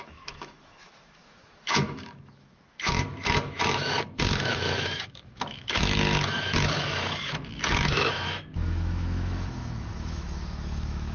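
Cordless impact wrench run in several short spells, about two, three to five, six and eight seconds in, undoing the bolts of a filter cover plate on a Hitachi EX120-5 excavator. A steadier low hum takes over near the end.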